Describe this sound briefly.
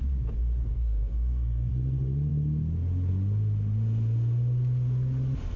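Off-road truck engine pulling through deep muddy water.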